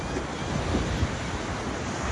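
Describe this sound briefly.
Ocean surf.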